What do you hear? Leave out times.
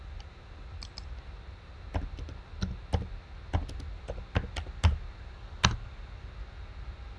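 Computer keyboard keystrokes typing a username and password.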